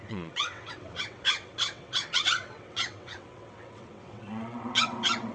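Very young husky-type puppies crying: a quick run of short, high-pitched squeals, then two or three more near the end.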